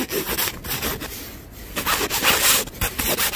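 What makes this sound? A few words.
scraping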